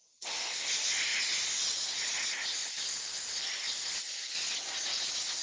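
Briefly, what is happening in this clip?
Compressed-air blow gun hissing in repeated blasts.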